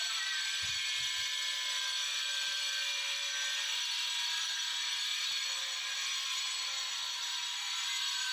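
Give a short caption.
A loud, steady, high-pitched buzzing drone without a break.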